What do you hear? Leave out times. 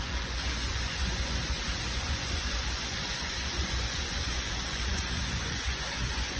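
Steady hiss of water from a pond fountain's spray falling back onto the pond, with an uneven low rumble underneath.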